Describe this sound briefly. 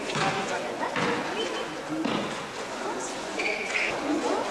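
Basketball game in a large sports hall: a basketball bouncing on the court floor at intervals, amid players' shouts and calls that are never clear enough to make out as words.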